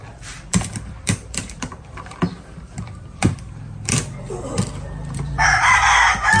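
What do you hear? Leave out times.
A knife cracking and crunching through a spiny lobster's hard shell against a wooden chopping block, in a series of sharp clicks and cracks.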